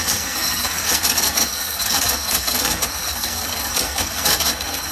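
Bare universal motor running at full speed on 120 V AC, switched on at the start: a steady high whine over a noisy clatter with irregular clicks. The armature, with one end unsupported, knocks against the field poles.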